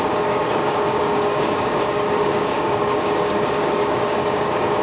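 Steady room hum with a faint constant tone running underneath; no separate sounds stand out.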